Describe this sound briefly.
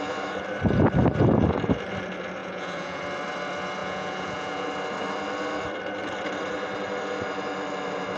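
Electric bike's motor whining steadily while riding a trail.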